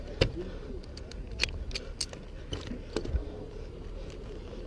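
Lineman's pole-climbing gear on a wooden utility pole: about half a dozen sharp, scattered clicks and knocks of metal hardware and climbing gear against the wood, over a steady low rumble.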